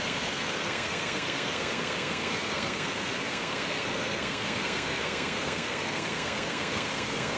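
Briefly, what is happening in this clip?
Waterfall: water cascading over rock in a steady, loud rush.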